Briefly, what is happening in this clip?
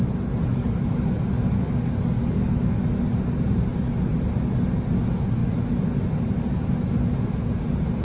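Cabin ride noise of a Hamburg DT5 U-Bahn train running: a steady low rumble of the wheels on the track.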